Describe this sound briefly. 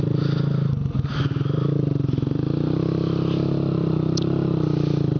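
2014 Honda Grom's 125 cc single-cylinder engine revving hard while the rear tyre spins the bike round in a donut in soft sand; the pitch rises and falls with the throttle.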